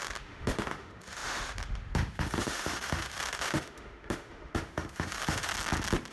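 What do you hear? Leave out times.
A multi-shot compound firework cake fires shot after shot at an uneven, rapid pace: launch thumps and aerial bursts.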